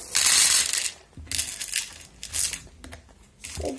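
Small plastic beads poured into a clear plastic organiser compartment, a loud rattling spill about half a second in, followed by three or four shorter rattles as more beads drop in.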